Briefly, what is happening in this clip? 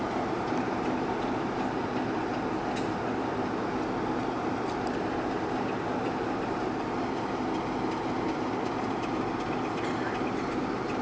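Diesel locomotive engine running steadily, heard from a coach of its train, with a few faint clicks.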